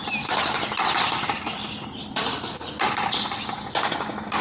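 Frontenis rally: a small rubber ball smacking sharply off racquets, the fronton wall and the floor, about six hits at uneven intervals of half a second to a second.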